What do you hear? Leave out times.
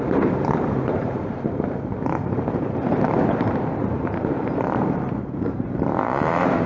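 Fireworks and firecrackers going off.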